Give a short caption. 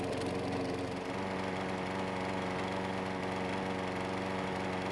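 Push lawn mower's small engine running on isopropyl alcohol instead of gasoline, a steady engine hum.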